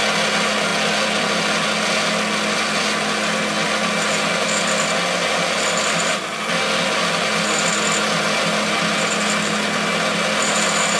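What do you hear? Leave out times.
Quorn tool and cutter grinder's motor running steadily while its grinding wheel relief-grinds the flutes of a tap, giving a steady grinding hiss.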